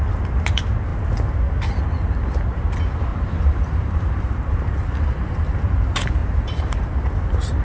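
Wind rumbling on a handheld smartphone's microphone outdoors, steady and low, with a few faint scattered clicks.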